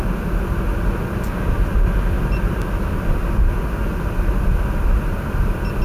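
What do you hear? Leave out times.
Car driving, its road and engine noise heard from inside the cabin as a steady low rumble.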